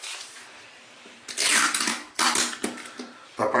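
Tissue-paper kite sail rustling and crinkling as it is slid and turned over on a table, with a loud rustle about one and a half seconds in followed by a few shorter crinkles.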